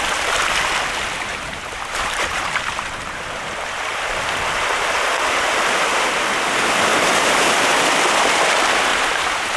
Soundscapes > Nature
Ocean Waves on Beach Rocks
Recorded with the Saramonic SR-Q2 in Placentia, Newfoundland and Labrador, Canada.
royalty, field, ocean, SR-Q2, free, nature, water, wind-sock, recording, field-recording, shore, waves, beach, Saramonic